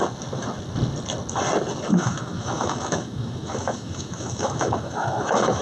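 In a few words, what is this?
deco mesh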